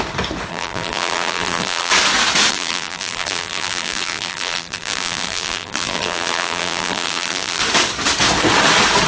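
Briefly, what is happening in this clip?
Plastic candy wrappers crinkling and small wrapped candies rattling and spilling as they are pulled out of a cardboard box and scattered.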